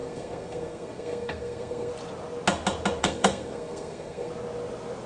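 A stirring utensil knocking against a stainless steel pasta pot: a quick run of five or six sharp clinks about two and a half seconds in, over a steady faint hum.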